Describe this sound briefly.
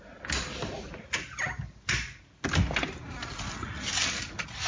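A back door being opened: after a quiet start, a run of sharp clicks and knocks from the latch and frame.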